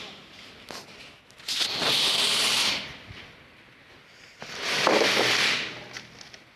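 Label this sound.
hiss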